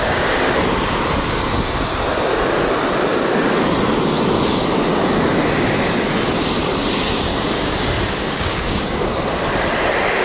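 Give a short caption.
Steady, loud rushing noise with no words, holding even throughout: outdoor wind and moving water.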